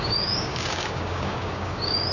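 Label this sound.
flycatcher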